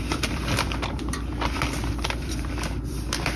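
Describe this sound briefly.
Fan heater running with a steady low hum, with scattered light clicks and ticks over it.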